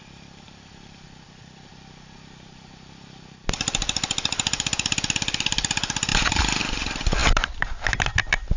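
A motorcycle engine running quietly and evenly under way, then, after a sudden cut about three and a half seconds in, a motorcycle engine running loud and fast-pulsing as the bike is helped up a steep, slippery dirt trail. Heavy irregular knocks and crackles come over it in the last few seconds.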